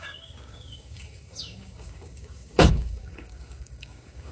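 A Toyota Innova's door shut once, about three seconds in: a single heavy thump.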